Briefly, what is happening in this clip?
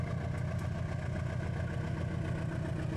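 GE-built CC 203 diesel-electric locomotive pulling away under full throttle, its diesel engine running loud and steady as it draws near and passes.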